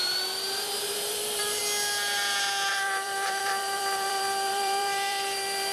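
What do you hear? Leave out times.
Table-mounted router switched on.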